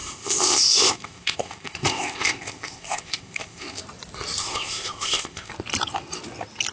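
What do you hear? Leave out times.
Close-up chewing and crunching of spicy pork belly with rice eaten by hand: wet mouth clicks and smacks.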